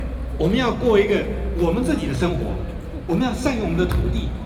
Jinan Rd., Taipei City - Sit still
Walking through the site in protest, People and students occupied the Legislative Yuan
Binaural recordings
Zhongzheng District, Taipei City, Taiwan